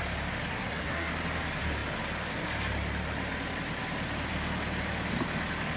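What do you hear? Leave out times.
Land Rover Discovery's turbo-diesel engine running at low revs as the four-wheel-drive wades through a creek and crawls over rock, with water rushing and splashing around the wheels in the first part.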